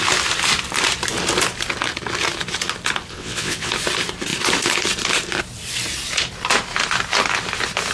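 Paper packaging being handled: a card and sticker rustling as they go into a paper mailer, and a paper backing strip being peeled off, with many irregular sharp crinkles and crackles.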